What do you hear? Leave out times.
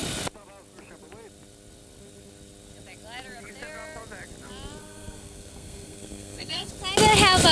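Microlight trike in flight: the pusher engine and propeller drone under heavy wind rumble for most of the clip.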